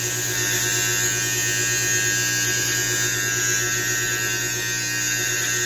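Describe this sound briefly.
Electric beard trimmer with a comb guard running with a steady buzz as it is moved over the beard, cutting the hair.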